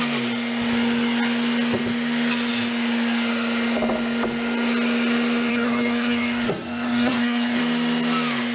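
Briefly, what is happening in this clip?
Electric random orbital sander running with a steady hum, roughing up the faces of sample boards with coarse 60 or 80 grit paper to give them texture before primer.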